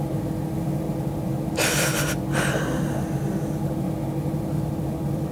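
A woman crying, drawing a sharp sniffling breath about one and a half seconds in and a shorter one a second later, over a steady low hum.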